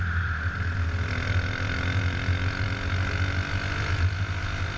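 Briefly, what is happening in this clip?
Racing kart engine heard from on board, running hard around a dirt oval: its pitch climbs steadily down each straight and drops sharply as it lifts for each turn, several times over.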